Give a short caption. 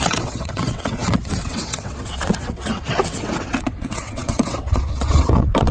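Cardboard box of a Toyota oil filter being opened by a gloved hand and the metal spin-on filter slid out and handled.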